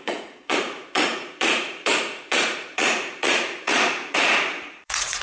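Hammer blows struck at an even pace of about two a second, each ringing briefly, stopping about four and a half seconds in; a short stretch of fainter noise with small clicks follows.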